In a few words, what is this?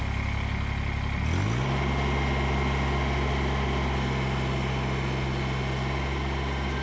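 tractor engine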